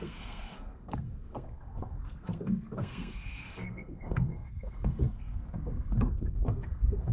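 Small waves slapping and lapping against a boat's hull, with a steady low rumble of wind on the microphone.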